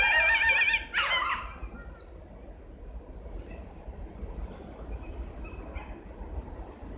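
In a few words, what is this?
coyote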